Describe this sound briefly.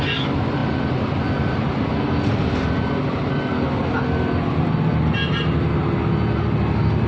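Bus engine and road noise heard from inside the cabin while driving through city traffic.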